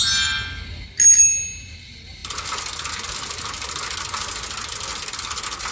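Bright bell-like dings ring out twice in the first second and a half, then the steady, high-pitched whir of a battery-powered Plarail Thomas toy train running along its plastic track. Another ding sounds just before the end.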